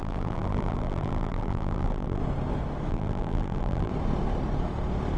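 Motorcycle riding at steady speed: the engine running under a loud, even rush of wind and road noise on the rider's microphone.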